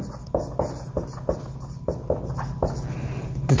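Dry-erase marker writing on a whiteboard: a quick series of short strokes, several a second, as a word is written out. Speech begins near the end.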